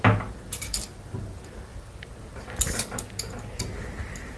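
A few light clinks and taps of a spoon against a bowl while seasoning is added, in small clusters near the start, about a second in and about three seconds in.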